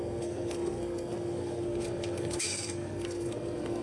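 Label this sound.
hand tools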